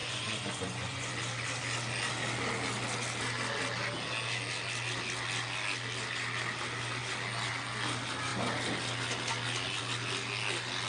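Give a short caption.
Handheld electric fish scaler running and scraping the scales off a whole salmon: a dense, rapid scraping over a steady low hum.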